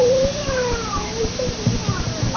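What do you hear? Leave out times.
Voices in a drawn-out, wavering exchange.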